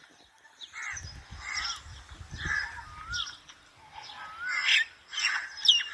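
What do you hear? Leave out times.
Birds chirping and calling in repeated bursts of quick calls, with a low rumble at times underneath.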